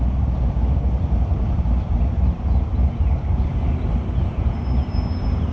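Corvette V8 idling, heard from a camera mounted on the car's hood, with a steady low rumble and wind buffeting the microphone.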